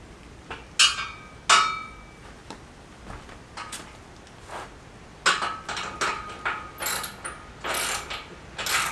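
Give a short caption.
Ratchet wrench clicking in quick runs of short strokes as bolts are turned on a steel dumbbell rack frame.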